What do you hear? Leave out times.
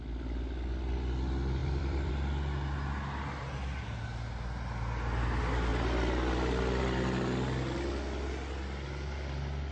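A semi truck's diesel engine running under load as the truck passes.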